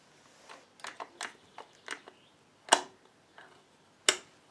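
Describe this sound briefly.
Scattered metallic clicks and knocks from hands working the partly assembled aluminium crankcase of a Puch Z50 two-speed moped engine.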